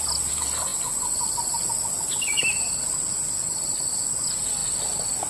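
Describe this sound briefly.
Steady high-pitched chorus of insects.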